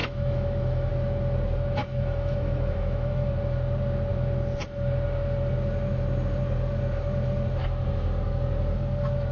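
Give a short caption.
Excavator's diesel engine running steadily with a constant high whine, picked up by a camera mounted on the machine, so the sound is rattly.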